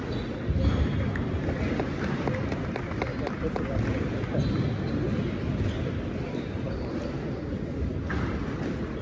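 Spectator chatter in a large, echoing hall around a squash court, with several sharp knocks in the first half.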